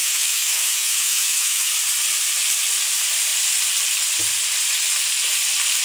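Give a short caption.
Sliced radish and radish stalks with cumin seeds frying in oil in a kadai, a steady sizzle.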